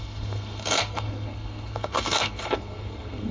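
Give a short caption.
Kitchen knife slicing through a bunch of fresh herbs on a wooden board.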